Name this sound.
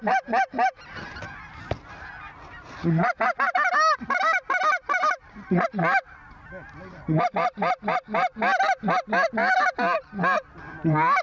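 goose call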